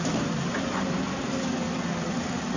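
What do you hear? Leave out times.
Cat 320D hydraulic excavator's diesel engine running steadily under load as it digs dirt and broken concrete and swings the bucket over to the dump truck. A few sharp clanks of bucket and rubble sound over the engine.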